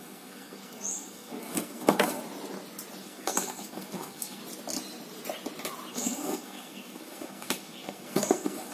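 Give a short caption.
A pen point scraping and poking along the packing tape of a cardboard box to slit it open, irregular scratches and taps.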